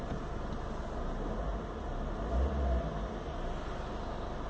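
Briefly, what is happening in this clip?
Warm Peugeot 206 engine being started: a couple of clicks from the ignition.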